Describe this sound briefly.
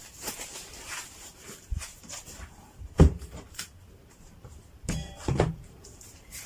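Plastic and wrapping sheets rustling and crinkling as a portable monitor is unpacked by hand, with a few sharp knocks of the monitor and its cover on a wooden desk.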